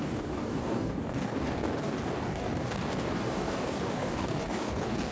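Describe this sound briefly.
Wind buffeting the microphone of a moving Kawasaki KLR650 dual-sport motorcycle, with its single-cylinder engine running underneath as a steady noisy rush.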